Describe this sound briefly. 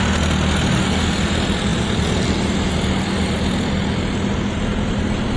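Motor scooter riding in city traffic: its engine running and wind rushing past at a steady level, with other motorbikes around it.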